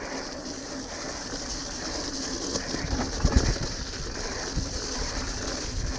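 Mountain bike ridden down a wet, muddy dirt trail, heard from a handlebar-mounted camera: steady rushing and rattling of tyres and bike over the rough ground, with a couple of hard knocks from bumps about three and a half seconds in.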